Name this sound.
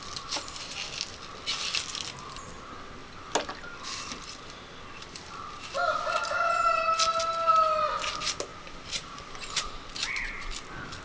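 rooster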